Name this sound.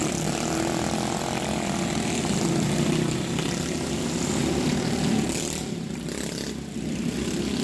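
racing engine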